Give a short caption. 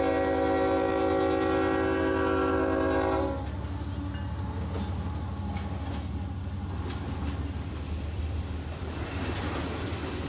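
Air horn of a Union Pacific diesel freight locomotive blowing a crossing signal: a chord of several tones sounded in long and short blasts.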